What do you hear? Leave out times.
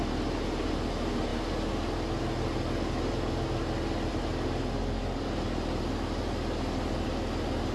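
Timber truck's diesel engine running steadily at raised revs, driving the hydraulic pumps.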